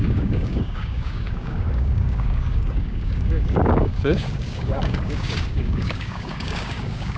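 Wind buffeting the microphone on a boat over choppy lake water: a steady low rumble, easing a little near the end.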